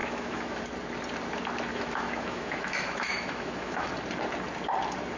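Beer-battered zucchini blossoms frying in hot olive oil in a skillet: a steady sizzle with scattered pops and crackles, the loudest about five seconds in.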